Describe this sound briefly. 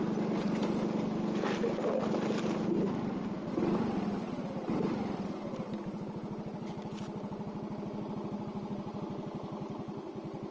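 Motorcycle engine running at low speed over rough ground, with knocks and rattles from the bumps.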